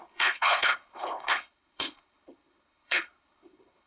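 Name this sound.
magnetic balls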